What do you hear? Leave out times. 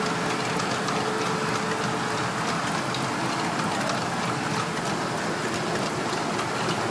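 Model OO gauge coal wagons rolling slowly along the track: a faint, steady patter of small clicks from the wheels on the rails.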